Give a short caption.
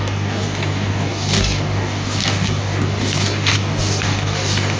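Steady low electrical hum with hiss on the courtroom audio feed.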